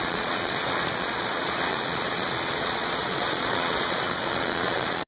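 Waterfall rushing steadily, cutting off abruptly near the end.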